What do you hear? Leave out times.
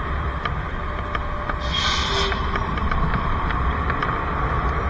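Wind buffeting and road rumble picked up by a helmet-mounted camera on a moving bicycle, with scattered light clicks and rattles.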